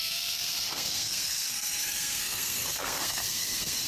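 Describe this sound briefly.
Zipline trolley pulleys running down the steel cable.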